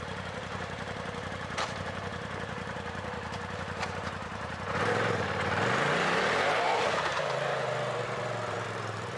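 Polaris RZR Turbo S side-by-side's turbocharged twin-cylinder engine running at low speed, with two sharp clicks. About four and a half seconds in it revs up and down as the vehicle pulls away, then eases off as it drives off.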